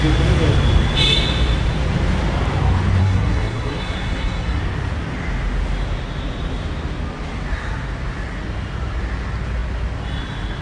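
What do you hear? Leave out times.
Steady rumble of city road traffic.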